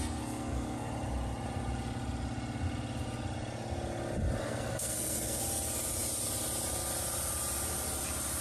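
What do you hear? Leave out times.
Compressed-air spray gun hissing as it sprays coating onto a car's rear fender flare.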